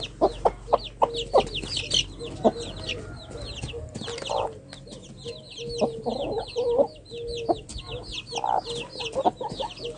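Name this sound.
chicken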